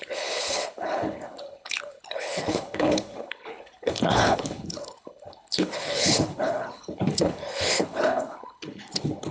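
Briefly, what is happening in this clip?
A person chewing mouthfuls of rice and fish curry close to the microphone, with irregular short wet clicks and mouth noises.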